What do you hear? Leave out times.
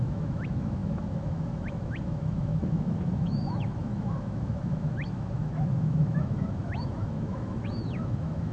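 Handler's shepherd's whistle commands directing a working Border Collie on sheep.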